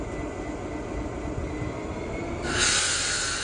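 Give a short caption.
Class 59 diesel locomotive's EMD 645 two-stroke V16 engine running steadily while standing.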